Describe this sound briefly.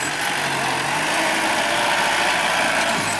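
Kubota L4708 tractor's four-cylinder diesel engine working under load while its front blade dozes soil, the engine note rising and falling again and again.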